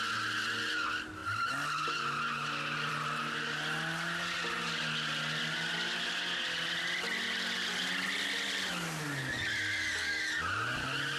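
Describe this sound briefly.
Lada 'classic' drift car sliding in circles: its tyres squeal without a break while the engine holds high revs.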